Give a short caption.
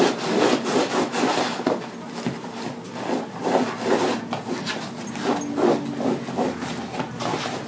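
A puggle scratching and pushing at a fabric blanket on carpet, the digging motions of a dog trying to bury a bone: quick, irregular rubbing and scraping strokes.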